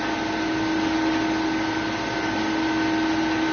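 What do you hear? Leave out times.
Steady machine hum with a strong low tone and fainter higher tones, from running cold-room refrigeration equipment.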